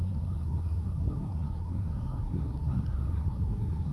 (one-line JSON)
{"title": "Galeliai, Lithuania, abandoned watertower", "date": "2019-12-29 15:30:00", "description": "contact microphones on the base of abandoned metallic water tower - a relict from soviet times. another one to my collection:)", "latitude": "55.56", "longitude": "25.54", "altitude": "95", "timezone": "Europe/Vilnius"}